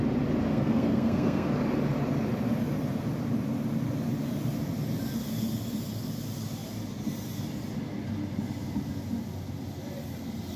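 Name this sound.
train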